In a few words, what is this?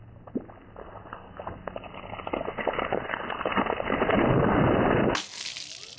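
water splash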